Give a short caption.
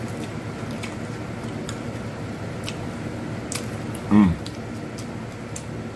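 A person eating sauce-glazed chicken wings by hand: scattered small wet mouth clicks and smacks of biting and chewing over a steady background hum.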